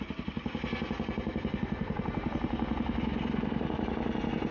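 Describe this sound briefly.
Boeing Chinook HC6 tandem-rotor helicopter flying overhead, its twin rotors beating out a rapid, even pulse of blade thuds.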